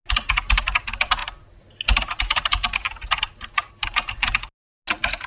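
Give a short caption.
Computer keyboard typing.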